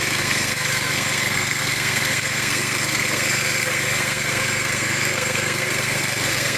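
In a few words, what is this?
lawn mower engine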